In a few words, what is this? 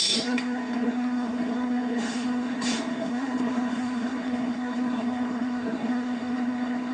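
welder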